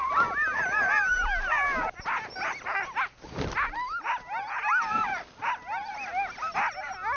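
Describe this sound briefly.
A pack of Greenland sled dogs calling together, many high, wavering cries overlapping in a chorus.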